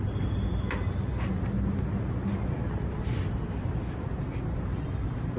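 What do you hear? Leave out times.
VEKA uPVC sliding-folding door panels being slid and folded along their track by hand, with several sharp clicks and knocks from the panels and hardware over a steady low rumble.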